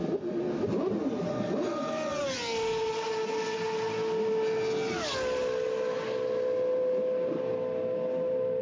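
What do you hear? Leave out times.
Historic single-seater racing car engines at high revs on the straight.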